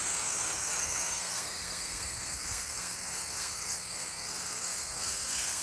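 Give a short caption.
Water spraying from a garden hose onto grass and wet soil: a steady hiss.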